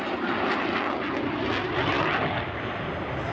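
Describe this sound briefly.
F-16 fighter jet engine noise as the jet flies a display pass: a loud, steady rush.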